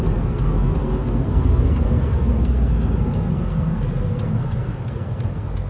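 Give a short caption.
Steady road and engine noise inside a moving car's cabin, a low rumble and hum.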